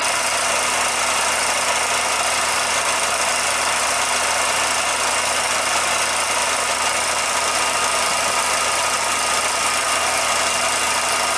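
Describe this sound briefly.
Steady machine-like whirring with a constant hum and hiss that never changes; no sound of the pottery work itself.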